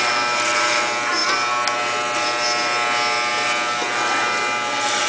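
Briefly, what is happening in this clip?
Corded electric hair clippers running in a steady buzz while they cut short hair close to the scalp, with a hiss that comes and goes over the hum as the blades pass through the hair.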